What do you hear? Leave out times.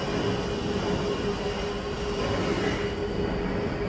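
Steady mechanical hum with one constant mid-pitched tone under a low hiss, with a few brief louder bursts of hiss.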